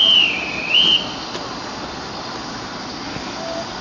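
A whistle sounds once, just over a second long: a single high tone whose pitch dips and rises back. It is followed by steady platform background noise.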